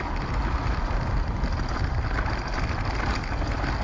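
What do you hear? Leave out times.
Steady wind rush on the microphone and rumbling ride noise from riding on a dirt trail.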